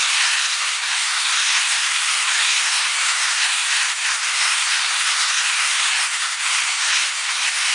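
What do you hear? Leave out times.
River rapids rushing over rocks: a steady, even hiss of white water, with a few faint ticks over it.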